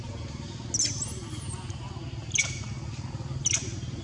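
A young macaque squealing in short high-pitched cries, three in a row about a second apart, over a steady low hum.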